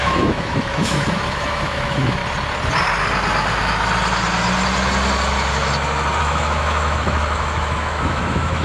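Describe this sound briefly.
2001 Sterling LT8500 dump truck's Caterpillar 3126 inline-six turbo diesel running as the truck drives slowly by. The engine note rises and falls with a whine that glides in pitch.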